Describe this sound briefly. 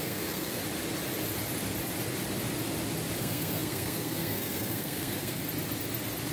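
Märklin H0 model trains running on metal track: a steady whir of their small electric motors and rolling wheels.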